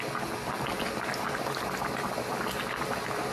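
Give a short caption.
Chicken soup boiling in a stainless steel pot: steady bubbling with many small, irregular pops.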